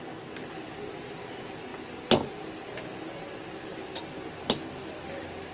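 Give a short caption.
Plastic mixing bowl knocked against the rim of a metal cake pan to shake out the last of the cake batter: a few separate sharp knocks.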